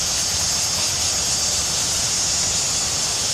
Shangying Street, Xiangshan District, Hsinchu City, Taiwan - Insects at Grasslands Meadow
Cicadas and other insects in the meadow area, at the southeast end of Grasslands park. Some insects occasionally make a high-pitched chiming sound. Stereo mics (Audiotalaia-Primo ECM 172), recorded via Olympus LS-10.
10 August, ~19:00